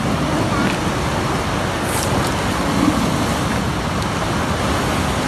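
Fast river water rushing steadily, with a few sharp clicks of stones knocked together near the middle as river stones are set in place.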